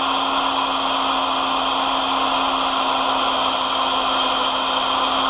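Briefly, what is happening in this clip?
Drill press running steadily while a Walter high-speed-steel split-point twist bit cuts dry through a hardened tool-steel wrench, with an even motor hum and cutting noise.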